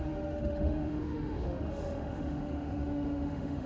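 Interior ride noise of a moving electric tram: a steady low rumble with a motor hum that sinks slightly in pitch.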